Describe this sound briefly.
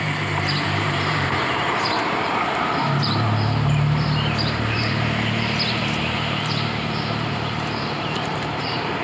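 Motor-vehicle noise.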